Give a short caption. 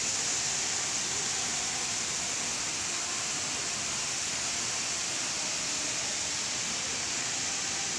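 Artificial rockery waterfall, water falling into a pond as a steady rushing hiss.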